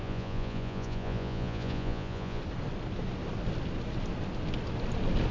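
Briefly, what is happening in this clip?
Gale-force wind buffeting the microphone in a continuous loud rush, over rough lake water and waves breaking against a breakwall.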